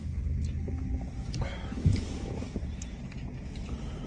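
Low steady hum in a car's cabin, with a few faint clicks and rustles and a short dull thump about two seconds in.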